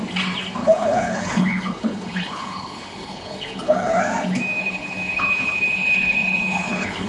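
Automatic wire stripping machine working on a thick shielded cable: a sharp click about half a second in and another about three and a half seconds in, each followed by brief mechanical whirring, then a steady high motor whine for about two and a half seconds as the machine cuts and strips the outer jacket.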